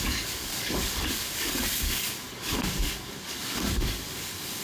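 Soft, irregular thumps and rustles of a hand and a kitten's paws batting on a bedsheet-covered mattress during play, about one every half-second to second.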